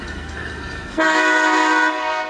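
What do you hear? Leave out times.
Diesel freight locomotive's multi-chime air horn blowing three blasts in quick succession, the last one long, over the low rumble of its engine. A fast, evenly repeating crossing warning bell follows.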